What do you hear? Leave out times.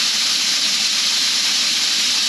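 Shelled field corn streaming from a grain auger's spout into a steel grain bin: a loud, steady hiss of kernels falling onto the bin's spreader.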